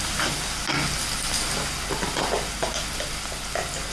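Wooden spatula stirring spices in hot oil in a non-stick kadai, knocking against the pan a few times, the sharpest knock about a second in, over a faint sizzle.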